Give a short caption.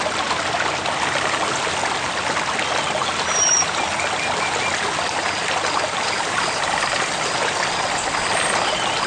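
Steady rush and splash of running water from a small waterfall. Behind it are a faint, evenly repeating insect chirping and a couple of brief high bird chirps.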